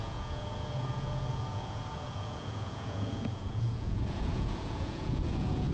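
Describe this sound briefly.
Car engines running nearby.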